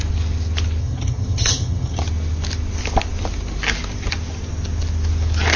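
Pages of a photo book being turned by hand on a shop counter: a handful of soft paper rustles and light taps, the sharpest about one and a half seconds in, over a low steady hum.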